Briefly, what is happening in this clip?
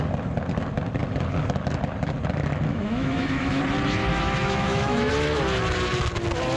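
Drag race car engines at full throttle down the strip.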